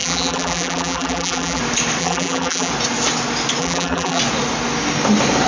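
Close-up eating sounds: scattered sharp clicks and smacks as fried chicken is handled and eaten, with a denser crunching bite near the end. A steady faint hum runs underneath.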